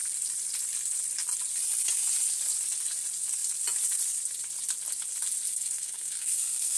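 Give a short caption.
Oxtail pieces searing on a hot cast-iron griddle: a steady, high-pitched sizzle of fat and juices.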